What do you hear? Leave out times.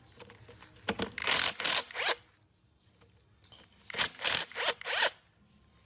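Tool work on a stripped-down engine block.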